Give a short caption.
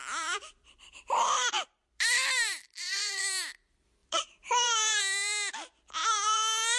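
Infant crying.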